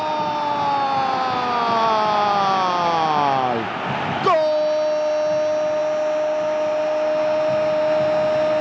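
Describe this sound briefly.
A TV football commentator's long, drawn-out goal call, "Gooool", shouted on one high held note. It runs through three long breaths, each ending in a falling pitch before he takes breath and goes again.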